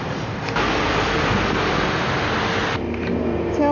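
Road traffic noise from passing cars, an even rush that grows louder about a second in and cuts off abruptly near the end, where a voice begins.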